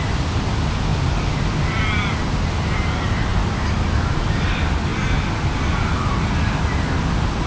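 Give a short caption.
A bird calling faintly a few times.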